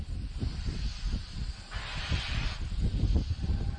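Launch-pad audio from a fuelled Falcon 9: a low, uneven rumble throughout, with a swell of hissing gas venting from the rocket about two seconds in.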